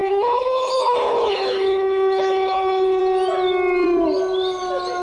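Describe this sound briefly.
Horror-film background score: a steady eerie drone overlaid with long wailing, howl-like tones that glide up and down.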